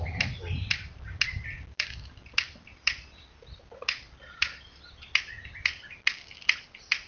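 A string of sharp clicks, about two a second and unevenly spaced, over a low rumble that fades out about three seconds in.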